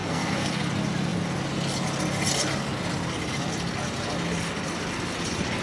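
A steady low motor hum under general background noise, with faint voices and a few light clicks and clinks.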